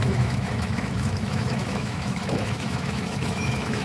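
Braising sauce simmering in a pan of round scad: a steady fine bubbling with scattered small pops.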